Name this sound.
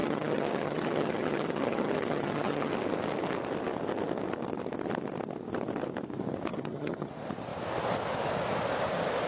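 wind noise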